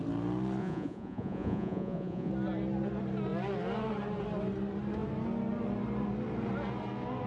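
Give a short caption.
Polaris RZR side-by-side race car's engine revving hard and falling off again and again as it races round a dirt track, its pitch sweeping up and down with the throttle.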